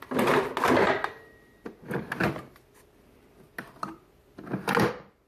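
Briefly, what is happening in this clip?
Handling noise: five short bursts of clattering and rustling.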